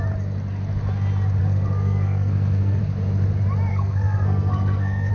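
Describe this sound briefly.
Vintage farm tractor engine running at a steady low drone while towing a loaded hay wagon, with children's voices faint behind it.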